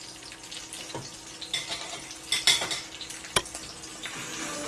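Dried round scad (galunggong) frying in hot oil in a pan: a steady sizzle, with a few sharp clicks, the sharpest about three and a half seconds in.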